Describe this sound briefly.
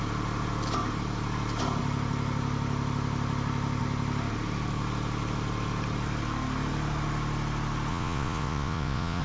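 Bobcat skid-steer loader's engine running steadily.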